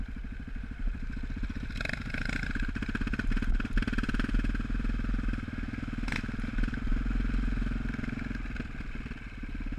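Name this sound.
motorcycle engine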